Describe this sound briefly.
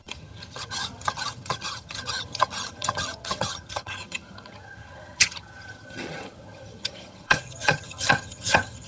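Cleaver chopping on a wooden cutting board, mincing garlic and cutting ginger.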